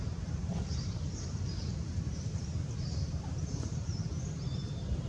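Outdoor forest ambience: short, high bird chirps repeating about once a second over a steady low rumble.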